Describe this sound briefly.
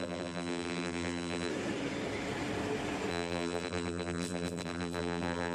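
ER9M electric multiple unit pulling out and passing close by, its wheels clattering over the rail joints.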